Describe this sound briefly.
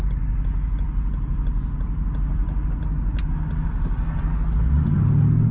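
Straight-piped Jeep Grand Cherokee SRT V8 exhaust heard from inside the cabin.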